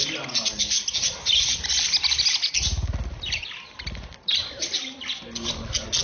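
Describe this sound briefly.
A flock of budgerigars chattering and chirping almost nonstop as they feed. There are brief low rumbles now and then underneath.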